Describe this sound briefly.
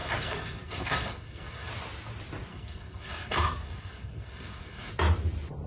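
Four separate knocks and clatters of a long-handled tool against the mouth and floor of a wood-fired oven.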